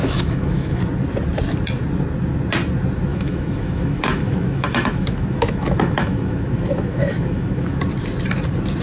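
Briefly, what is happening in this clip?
A cardboard perfume box and its folding paperboard insert being handled and opened by hand: scattered light scrapes, rustles and sharp little clicks, in clusters rather than steadily, over a faint steady low hum.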